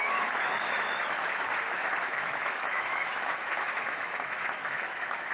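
Large stadium crowd applauding, thousands of hands clapping, with a few whistles early on. The applause thins a little toward the end, leaving more separate claps.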